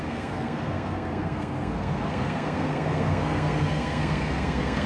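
A steady low mechanical rumble with a faint hum, growing a little louder about two seconds in and then holding.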